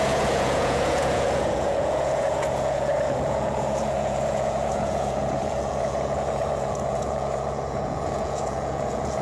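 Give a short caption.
John Deere 6420's four-cylinder diesel engine running steadily under load, pulling a mounted plough through the soil.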